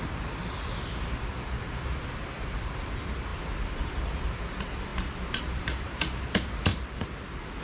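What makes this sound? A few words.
clicks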